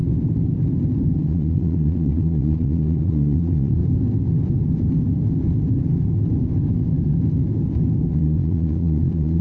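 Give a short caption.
Boeing 777-200 takeoff heard from inside the cabin: a steady, loud low rumble of the twin jet engines at high thrust.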